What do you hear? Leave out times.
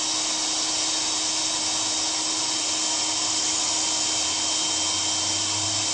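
Small electric air pump running steadily, its motor humming under a loud rush of air blown against a fidget spinner to spin it.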